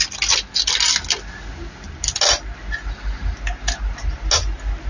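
A few light, scattered clicks and taps as small gold-painted butterfly cut-outs are handled and set down on a wooden box lid.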